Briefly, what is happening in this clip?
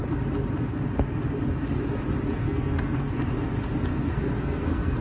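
Steady low rumble of a car driving along, engine and tyre noise heard from inside the cabin.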